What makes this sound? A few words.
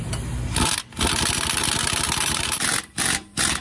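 power ratchet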